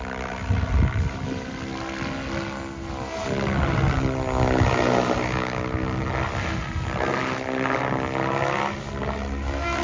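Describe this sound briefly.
SAB Goblin Genesis radio-controlled helicopter in aerobatic flight: the whirring buzz of its spinning rotor blades rises and falls in pitch again and again as it swoops past and turns.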